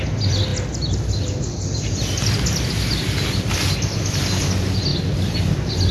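Nylon tent rainfly rustling and flapping as it is spread over a dome tent, loudest from about two to four seconds in. Small birds chirp now and then over a steady low hum.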